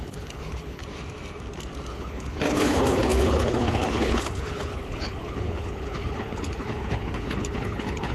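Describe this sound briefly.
Airport moving walkway in use, with a steady rumble and a faint hum.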